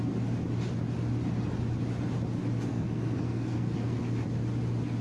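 Running noise heard inside a former JR East Nambu Line 205 series electric multiple unit travelling at speed: a steady low hum over an even rumble.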